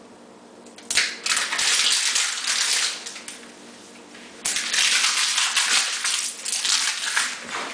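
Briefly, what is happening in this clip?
Utility knife cutting through a foam sheet.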